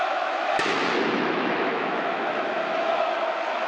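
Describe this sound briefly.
A large stadium crowd singing and chanting, with four sharp firecracker bangs that echo off.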